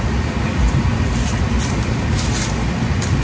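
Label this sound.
hose clamp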